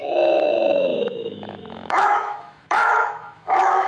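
A recorded dog sound clip played back by a phone app: a drawn-out growl falling in pitch, then three sharp barks.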